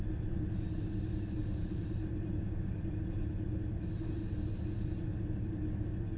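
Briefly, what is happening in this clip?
KiHa 40 diesel railcar's original, non-direct-injection DMF15HSA engine idling at a station stop, heard inside the passenger cabin.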